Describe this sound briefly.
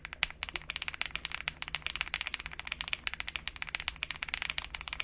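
Fast, continuous typing on a Wuque Mammoth75 mechanical keyboard with KTT Kang switches and GMK Lux keycaps, its sound shaped by a PE film fitted in the build. A few stray key presses come first.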